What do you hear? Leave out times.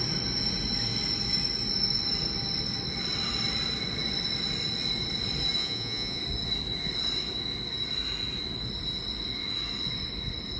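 Freight cars of an Amtrak work train rolling past with a steady, high-pitched wheel squeal over a low rumble.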